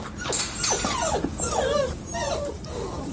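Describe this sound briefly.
Retriever puppies whining and whimpering in short, wavering squeaks, with scuffling and small knocks as they climb over each other into a rubber tub.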